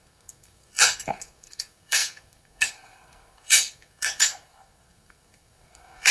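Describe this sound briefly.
Plastic housing clips of a Nokia N80 snapping loose as the shell is pried apart with a plastic opening tool.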